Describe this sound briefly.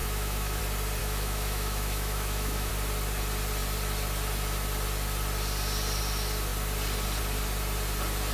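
Steady low electrical hum with a faint even hiss from the microphone and sound system, unchanging throughout.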